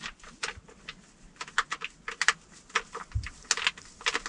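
Plastic coffee packet crinkling and crackling in irregular quick bursts as it is handled, opened and emptied into a jar, with a soft knock about three and a half seconds in.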